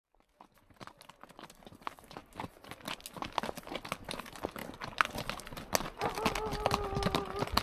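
Horses' hooves clip-clopping at a walk, fading in about half a second in and growing louder. A brief steady held tone sounds near the end.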